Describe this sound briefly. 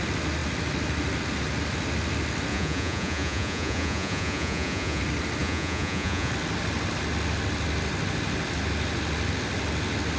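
Steady low drone of a stopped diesel passenger train's engines running at idle, with a strong constant hum and no change in pitch or level.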